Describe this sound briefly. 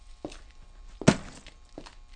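Low electrical hum with a handful of scattered knocks and clicks.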